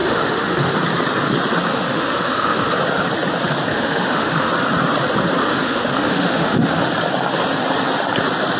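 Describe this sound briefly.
5-inch gauge live-steam model C2 Atlantic locomotive running, with a steady hiss of steam, and a few sharp clicks along the way.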